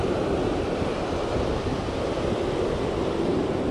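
Ocean surf breaking steadily close by, a loud continuous rushing wash, with wind buffeting the microphone.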